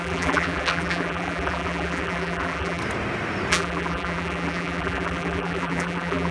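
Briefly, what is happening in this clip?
Steady hiss of water.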